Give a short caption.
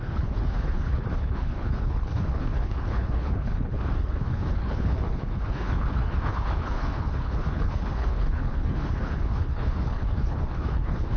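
A car driving at speed on a highway.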